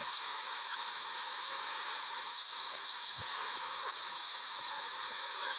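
A steady, loud hiss with a few faint low thumps.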